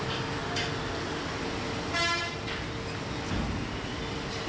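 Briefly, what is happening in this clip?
A coach's engine runs as it drives slowly onto a river ferry's steel deck, over a steady rumble of engines and a constant droning tone. Short vehicle horn honks sound now and then.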